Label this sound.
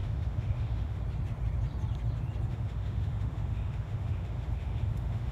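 dog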